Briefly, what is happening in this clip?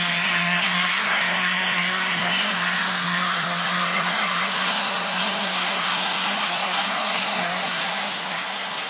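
Turbocharged diesel pulling tractors at full throttle dragging a weight-transfer sled. First a green tractor's engine holds one steady pitch.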